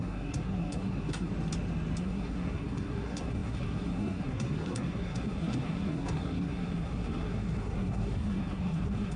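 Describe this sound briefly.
Truck engine and rolling noise heard from inside the cab while driving slowly over a rough gravel haul road: a steady low rumble with scattered sharp clicks and rattles.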